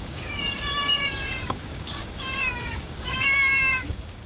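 A cat meowing: about four drawn-out meows, the last one the loudest.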